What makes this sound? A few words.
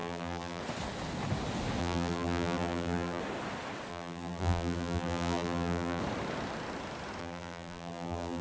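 ocean waves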